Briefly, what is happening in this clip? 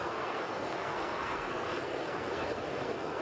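Boeing 737-800's CFM56-7B jet engines running at taxi power, a steady jet noise as the airliner rolls slowly past on the taxiway.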